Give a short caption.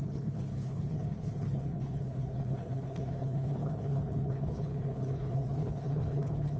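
Small boat's outboard motor running at a steady speed, an even low drone that does not change.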